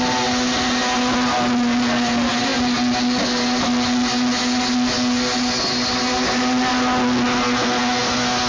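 Rotary-engined BMW sedan doing a burnout: the engine is held at high revs at a near-constant pitch while the tyres spin on the tarmac with a steady screech.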